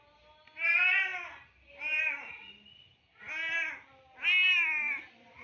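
Male domestic cat in heat meowing over and over, about five loud, drawn-out meows roughly a second apart, each rising and falling in pitch: a tomcat's mating call to a female.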